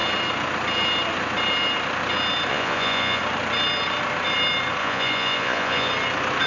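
Heli forklift's reversing alarm beeping about twice a second as the forklift backs up, over the steady running of its engine.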